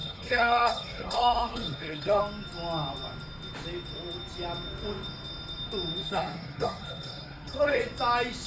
大稻埕霞海城隍廟, Taipei City - conduct a religious rite
conduct a religious rite, Traffic sound, In the temple
Datong District, Taipei City, Taiwan, 10 April 2017